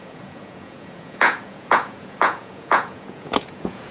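Four sharp, evenly spaced clicks, about two a second, then two fainter clicks near the end.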